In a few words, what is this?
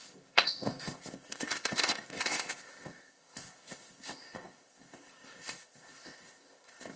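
hand on table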